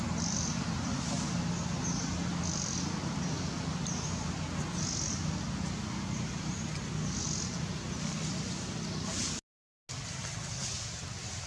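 A steady low mechanical hum, like a motor running, with short high-pitched bursts about once a second. The sound cuts out for a moment about nine and a half seconds in.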